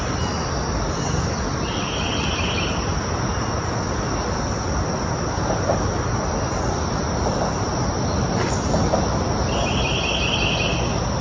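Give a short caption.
Outdoor summer ambience.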